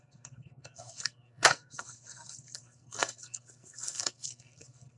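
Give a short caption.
A sealed cardboard hockey-card hobby box and its foil card pack torn open by hand: a run of short rips, rustles and crinkles.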